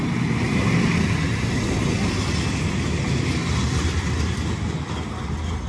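Hiroden 5000-series Green Mover low-floor articulated tram passing close by on ballasted track: a loud, steady rumble of wheels on rail that fades near the end as it moves away.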